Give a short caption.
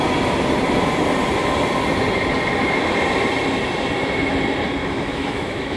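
Long multiple-unit train running along the track, a steady rumble with several humming tones that slowly bend in pitch.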